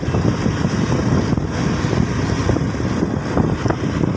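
Steady low rumble of a road vehicle on the move, with wind buffeting the microphone.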